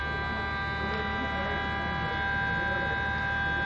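A steady electrical whine with several high tones over a low hum, unchanging throughout.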